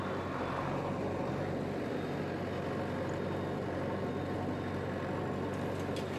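JCB backhoe loader's diesel engine running steadily with an even low hum, a few faint clicks about five and a half seconds in.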